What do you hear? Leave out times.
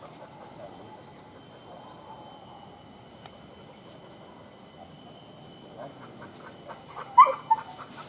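Hunting dogs whimpering and yipping faintly.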